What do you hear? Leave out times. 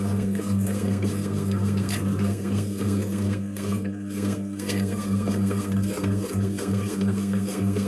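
LG HB-152CE bread maker kneading dough: its motor runs with a steady low hum, under a fast, uneven rattle from the paddle and the dough ball turning in the pan.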